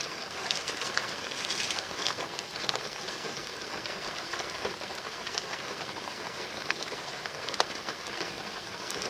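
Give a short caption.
Light rain falling, a faint steady patter with an occasional single drop ticking.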